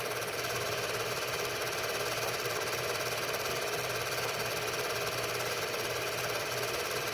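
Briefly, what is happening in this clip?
Film projector running: a steady mechanical whir with no change throughout.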